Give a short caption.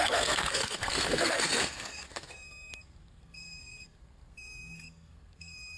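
FPV quadcopter's brushless motors (RCX 2208 2300kv on 6-inch props) whining, their pitch dipping and rising.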